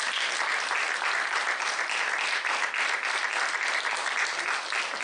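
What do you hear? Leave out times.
Audience applauding.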